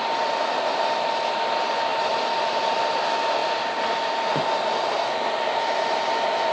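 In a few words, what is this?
hair dryer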